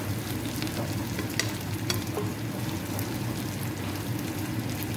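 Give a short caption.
Chopped onion and roasted carrots sizzling steadily in hot oil in a saucepan while being stirred, with scattered light taps and clicks against the pan.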